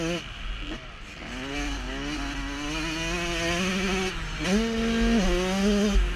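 Motocross dirt bike engine racing, its pitch climbing, holding and dropping several times as the rider gets on and off the throttle, with wind rushing over the microphone.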